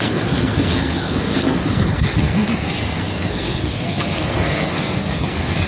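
Wind buffeting the microphone while riding a bicycle, with steady tyre rumble on a wet concrete path and one sharp knock about one and a half seconds in.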